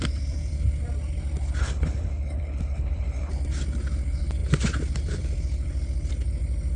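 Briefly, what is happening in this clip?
Boat engine running steadily, low in pitch.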